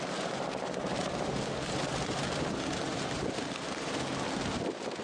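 A formation of military helicopters flying past, their rotors making a steady rapid chopping mixed with turbine noise.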